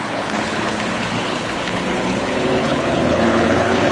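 A ute's engine running as it drives off slowly on a wet road, growing a little louder in the second half, over a steady wash of tyre and road noise.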